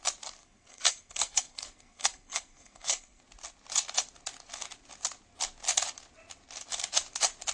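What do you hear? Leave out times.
Rubik's cube being scrambled.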